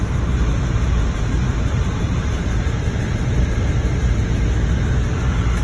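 Steady low rumble inside an Amtrak Silver Star passenger coach as the train moves slowly along a station platform.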